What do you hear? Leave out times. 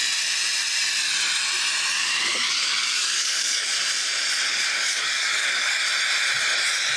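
MAP gas and oxygen torch hissing. A few sharp clicks come first.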